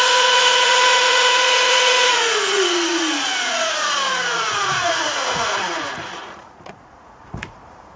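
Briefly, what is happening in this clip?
Electric belt sander running free with a steady whine.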